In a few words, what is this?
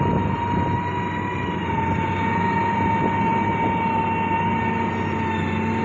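motor grader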